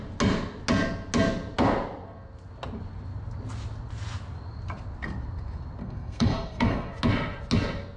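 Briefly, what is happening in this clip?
Hammer striking vice grips clamped onto a worn upper ball joint, knocking it out of the control arm; the joint is so loose it comes out without a press.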